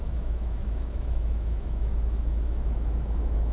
海埔路181巷, Xiangshan Dist., Hsinchu City - Fighter flight
Fighters sound, Birds sound, Binaural recordings, Sony PCM D100+ Soundman OKM II